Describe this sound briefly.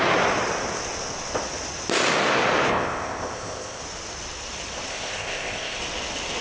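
Funke 3 Schlag Schocker consumer firework.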